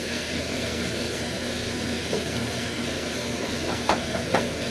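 Vegetables sizzling steadily in oil in an electric skillet, with two faint clicks about four seconds in.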